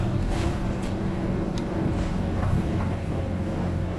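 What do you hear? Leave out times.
Steady engine and road hum heard from inside a moving vehicle's cabin.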